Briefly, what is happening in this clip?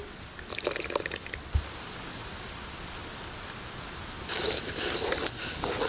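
Thick tomato-onion masala gravy boiling in a metal pan, with bubbles popping in scattered clicks as it thickens toward gravy consistency.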